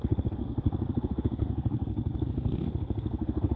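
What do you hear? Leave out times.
Dirt bike engine running along a rough trail, its revs rising and falling with the throttle, with scattered knocks and rattles from the bike over bumps.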